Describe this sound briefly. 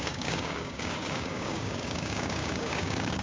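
Cruiser and chopper motorcycle engines running loudly as the bikes pull away one after another.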